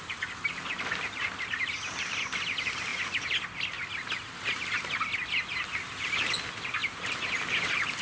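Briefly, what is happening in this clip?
A flock of five-week-old chicks in a chicken tractor peeping and cheeping busily in a dense stream of short, high calls, growing louder as the tractor is moved closer.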